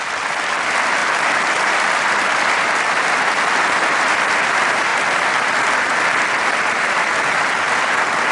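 Applause from a large seated assembly, many people clapping at once. It swells in over the first second, holds steady, then eases slightly near the end.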